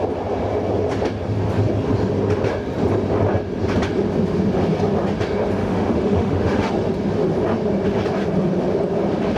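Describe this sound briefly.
Passenger train running along the line, heard from aboard: a steady rumble of wheels on rail, with sharp clicks as the wheels pass over rail joints at irregular intervals.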